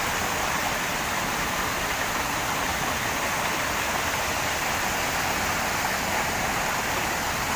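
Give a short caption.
Steady rushing of running water, a hiss without breaks, from a stream or runoff channel swollen by heavy rain.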